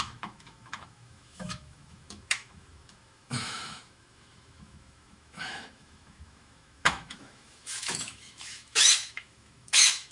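Scattered clicks, taps and short scraping sounds of screws being worked out of a washing machine's plastic drain pump housing, with a cluster of louder scrapes near the end.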